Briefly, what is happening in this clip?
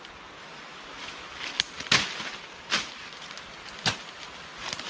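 Dry leaf litter and undergrowth rustling and crackling as a person crouches and handles forest plants at ground level, with a scatter of sharp cracks.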